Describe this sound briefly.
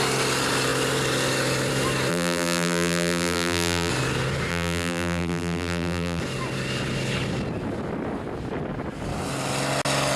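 Mud-bog pickup truck's engine held at high, steady revs while its tyres churn through a mud pit, easing off briefly a few times.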